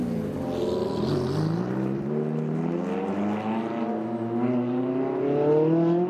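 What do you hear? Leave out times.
McLaren 570S's twin-turbo V8 accelerating past and away.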